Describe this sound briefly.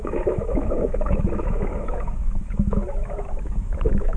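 Muffled underwater gurgling and sloshing picked up by a submerged camera moving through the water, over a steady low rumble, swelling and easing unevenly throughout.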